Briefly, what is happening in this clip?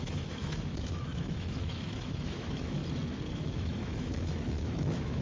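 Schwarzkopf Wildcat steel roller coaster car running along its track: a steady low rumble from the wheels with wind on the microphone.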